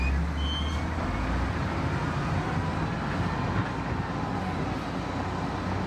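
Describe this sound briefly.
Diesel engines of heavy earthmoving machines working, running steadily and revving up and down under load, with a few light knocks.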